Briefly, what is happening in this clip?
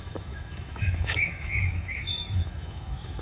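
Birds chirping in short scattered calls, some rising or falling, with sharp crackles and clicks of dry leaf litter and soft low thuds underneath.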